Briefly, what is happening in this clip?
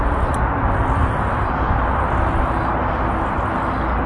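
Steady outdoor background noise: a low rumble and hiss with a faint hum, with no single event standing out.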